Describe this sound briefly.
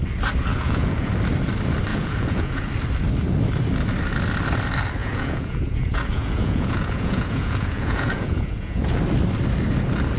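Mountain bike riding down a dirt trail, heard through an action camera's microphone: a steady, loud rush of wind on the mic mixed with tyre and trail noise, with a few brief dips.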